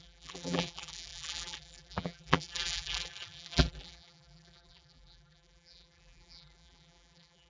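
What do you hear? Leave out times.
Plastic shrink-wrap being slit and torn off a cardboard board-game box: several sharp clicks and knocks of blade and box.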